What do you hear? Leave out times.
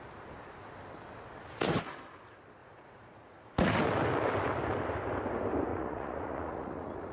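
A gas burner hisses as it lights the fuse.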